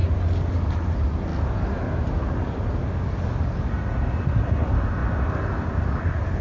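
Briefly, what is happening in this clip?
Aircraft in flight: a steady low engine drone heard throughout, with faint voices over it.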